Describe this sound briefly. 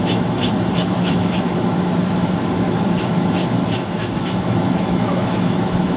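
A steady low hum throughout.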